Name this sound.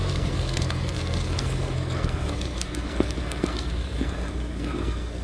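fire truck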